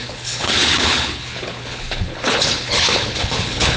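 Boxing gloves striking a trainer's focus mitts in quick combinations: a series of sharp smacks in small groups.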